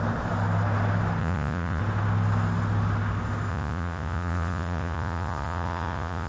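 A vehicle engine running steadily with a low hum, slowly fading.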